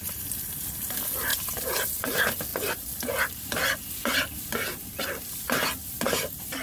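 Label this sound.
frying pan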